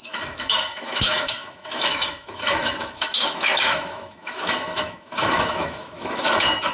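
Steel Acrow prop's inner tube being slid down inside its outer tube, with repeated metallic scraping and clinking about once a second while the pin holes are lined up.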